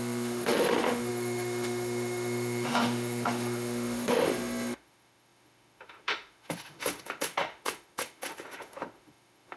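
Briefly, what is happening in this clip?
A Henderson Precision powered case trimmer's motor runs with a steady hum.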